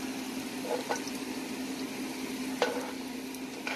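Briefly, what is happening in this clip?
Potato and carrot slices sizzling in oil in a stone-coated frying pan, over a steady low hum. Metal tongs click against the pan several times as the slices are turned.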